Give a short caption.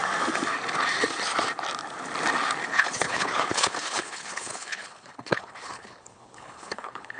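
Tall grass rustling and scraping against a helmet-mounted camera as an airsoft player crawls through it, crackling with dry stalks. It starts in short bursts.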